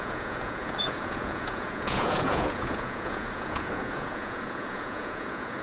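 Steady road and engine noise of a car driving on a snowy street, heard from a dashcam inside the car. About two seconds in comes a loud rumbling burst lasting about half a second, and there are a couple of short clicks.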